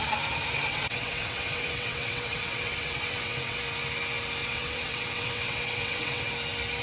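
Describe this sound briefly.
BlendJet 2 cordless portable blender running a blending cycle on milk and fruit.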